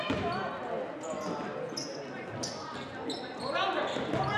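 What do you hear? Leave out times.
A basketball being dribbled and bouncing on a hardwood gym floor, with shouts from players and spectators echoing in the gym.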